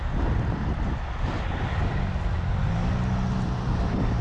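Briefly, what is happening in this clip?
A motor vehicle's engine.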